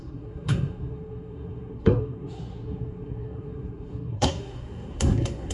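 Gas wok burner being turned on: sharp clicks from the control knob and the electric spark igniter, six in all, spaced a second or more apart and then three in quick succession near the end as the burner lights.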